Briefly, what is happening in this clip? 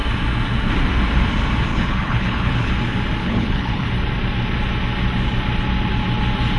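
Diesel tour coach engine running steadily at low speed as the bus creeps forward, a constant deep rumble.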